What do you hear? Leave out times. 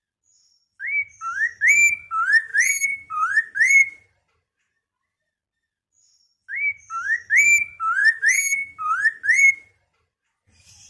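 Chestnut-capped laughingthrush (poksay mandarin) singing loudly.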